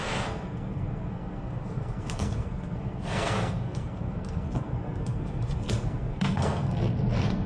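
A knife cutting plastic strapping bands on a rope coil and the straps being pulled free: a few sharp snaps and short scraping rustles, over a steady low machinery hum.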